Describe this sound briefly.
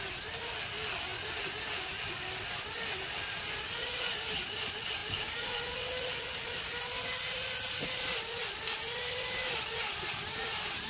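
A power tool's electric motor running steadily throughout, its pitch wavering up and down.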